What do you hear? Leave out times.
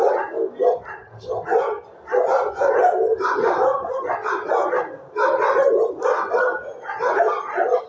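Shelter dogs barking almost without pause, the barks packed close and overlapping, with some yips and howls among them.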